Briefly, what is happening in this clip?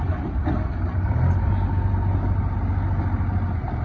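JCB 3DX backhoe loader's diesel engine running steadily as the machine drives along: a continuous low engine drone.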